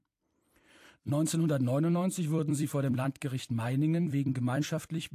zwischen kalte kueche und tettau - am weg
Produktion: Deutschlandradio Kultur/Norddeutscher Rundfunk 2009
18 August 2009, ~17:00